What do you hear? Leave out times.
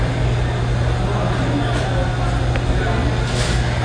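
A steady low mechanical hum with faint voices in the background.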